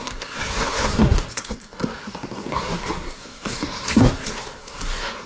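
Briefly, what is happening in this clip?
Large cardboard box holding a heavy Atlantic Technology SBT-1000 subwoofer being tipped over by hand: cardboard scraping and creaking, the cloth-wrapped speaker shifting inside, with a few knocks.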